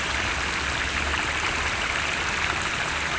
La Hulpe, Belgique - Argentine river
The two rivers Argentine and Mazerine confluence.